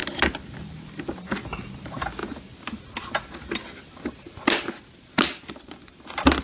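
Plastic switch cover on a coffee maker's base snapping into place: two sharp clicks about 0.7 s apart near the middle, among light rubbing and tapping of the plastic as it is pressed home.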